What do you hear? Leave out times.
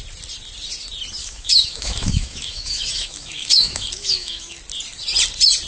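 A mixed flock of songbirds and doves feeding on scattered grain on the ground. Many short, high, down-slurred chirps are heard, mixed with the flutter of wings as birds hop, take off and land.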